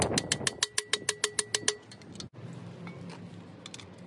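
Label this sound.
ratchet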